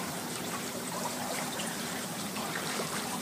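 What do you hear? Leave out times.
Water lapping and trickling softly around a drifting boat, with small scattered drips and ticks over a faint steady low hum.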